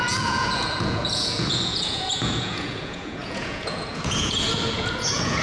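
Live basketball in a gym hall: sneakers squeaking on the hardwood floor in short high chirps, the ball bouncing in a few sharp knocks, and voices in the background.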